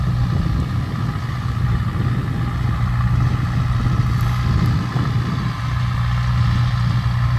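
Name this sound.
tractor engine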